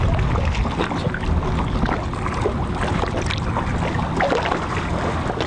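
Wind buffeting the microphone over water lapping around a boat, with a few small knocks and splashes as a cast net is hauled in by its rope.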